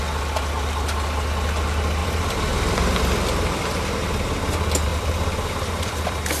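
Tow vehicle's engine idling with a steady low hum as the vehicle reverses slowly up to a trailer hitch. A few faint clicks come near the end.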